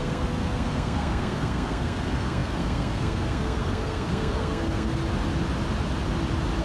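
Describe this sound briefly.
Large waterfall heard close at its brink: a heavy flow of water plunging into a gorge, making a loud, steady rushing noise.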